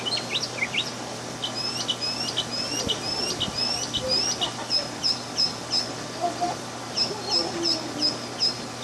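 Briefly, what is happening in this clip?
A songbird singing.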